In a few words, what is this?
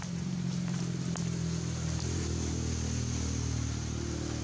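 vehicle engine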